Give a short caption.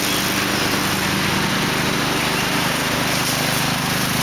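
Homemade ride-on mower's 14.5 hp Briggs & Stratton OHV engine running steadily as it drives across grass mowing.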